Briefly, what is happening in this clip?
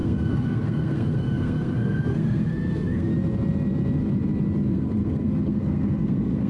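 Boeing 767-300's twin turbofan engines heard from inside the cabin.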